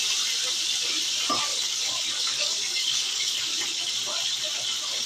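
Hamburger patties sizzling in a frying pan on the stove, a steady hiss, with one sharp knock about a second in.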